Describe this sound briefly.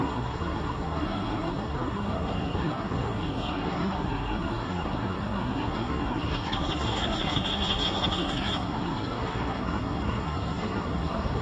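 Steady rumble and hiss of road traffic throughout.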